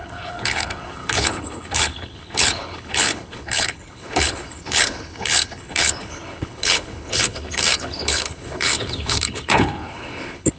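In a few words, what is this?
ratchet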